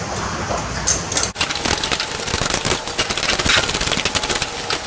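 Ratchet socket wrench clicking rapidly as it backs out a bolt, starting about a second in, with a few louder clacks among the clicks.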